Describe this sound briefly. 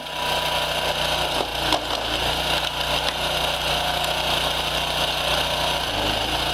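Homemade firewood splitter running steadily, its motor drive droning as logs are pushed through a star-shaped splitting wedge.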